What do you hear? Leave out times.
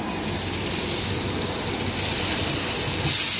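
Automatic sack-filling machine running steadily.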